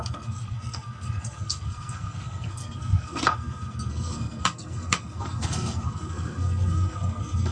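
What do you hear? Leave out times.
Close-miked eating by hand: chewing and mouth sounds with scattered short, sharp clicks, over a steady low hum with a faint high whine.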